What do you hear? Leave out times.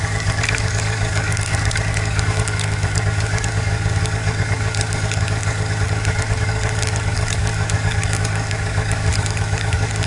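Arctic Cat ZR 500 snowmobile's two-stroke engine idling steadily while the sled sits stopped, with scattered faint ticks over the even engine note.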